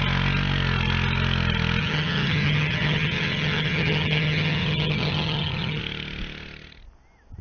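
ATV (four-wheeler) engine running steadily as the gear-laden quad drives off through mud, fading over the last couple of seconds and cutting off about seven seconds in. A bird chirps a few times near the end.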